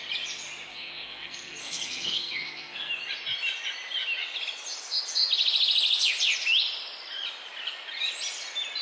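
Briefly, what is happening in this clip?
A chorus of many birds calling and chirping together, short high calls and trills overlapping.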